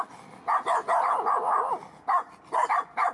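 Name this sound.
dog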